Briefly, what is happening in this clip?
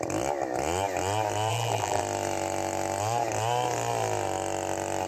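Stihl 070 two-stroke chainsaw running, its engine revving up and down again and again as the bar cuts into a dead buri palm log.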